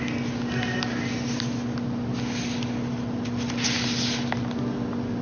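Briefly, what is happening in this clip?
Paper rustling and swishing in short spells, with a few light clicks, as the pages and tucked papers of a handmade junk journal are handled, over a steady low hum.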